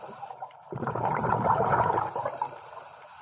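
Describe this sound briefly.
A scuba diver breathing through a regulator, heard through the camera's underwater housing.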